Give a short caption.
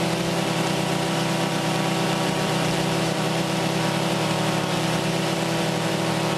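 Multirotor drone's motors and propellers humming steadily in flight, as picked up by the camera on board, a held drone of several even tones without change in pitch.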